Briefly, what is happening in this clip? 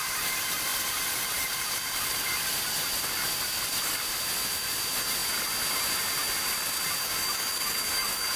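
Plasma cutter cutting steel plate.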